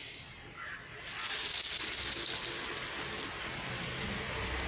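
Hot oil in a nonstick pan sizzling as an egg-dipped, crumb-coated prawn cutlet goes in. The sizzle jumps up sharply about a second in, with crackling, then settles to a steady frying sizzle.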